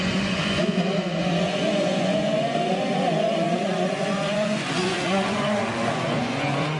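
A field of small motocross bikes revving together at the start and accelerating away as a pack, with several engine notes rising and wavering over one another.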